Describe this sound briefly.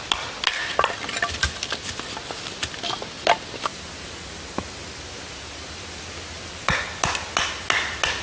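A wooden baton knocking a knife's spine through kindling wood, splitting it.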